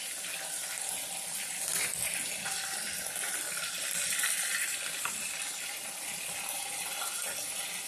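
Breaded shrimp deep-frying in hot oil in a pot: a steady sizzle with a few sharp pops and crackles, the loudest about one and a half seconds in.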